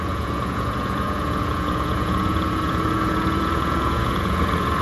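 Distributor test machine's drive motor spinning an HEI distributor, running with a steady whine that rises slowly in pitch and grows a little louder as the speed is brought up toward about 2800 RPM.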